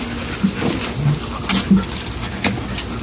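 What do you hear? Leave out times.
Wolfdog puppies and a Tamaskan dog play-fighting: scuffling paws on dry grass with scattered sharp scuffs and small whimpers, over a low steady hum.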